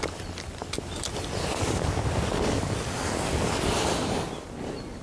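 A few sharp clicks and knocks of handling noise, followed by a brief rushing noise that fades.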